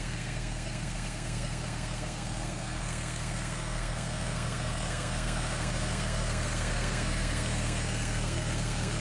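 John Deere 5105 tractor's three-cylinder diesel engine running steadily under load, driving a multicrop thresher whose drum and blower run with a steady rushing noise. The sound grows slightly louder in the second half.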